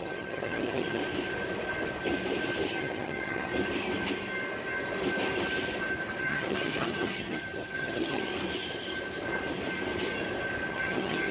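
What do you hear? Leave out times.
Empty coal cars of a freight train rolling past close by: a continuous rumble of steel wheels on rail with a regular clickety-clack as the trucks cross rail joints, and a steady high-pitched ring over it.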